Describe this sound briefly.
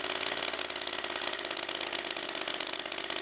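Enya VT240 four-stroke V-twin model engine with RCEXL spark ignition, bench-running.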